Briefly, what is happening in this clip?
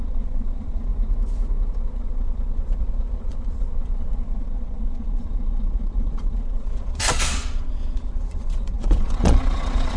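Heavy truck's diesel engine idling, heard from inside the cab.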